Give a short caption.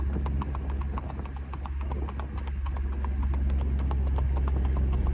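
A gaited horse's hoofbeats clip-clopping in a quick, even rhythm on asphalt, over the steady low hum of a side-by-side utility vehicle's engine running alongside.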